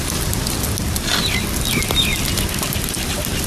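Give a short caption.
Wood fire crackling, with scattered sharp pops and snaps over a low steady rumble of burning.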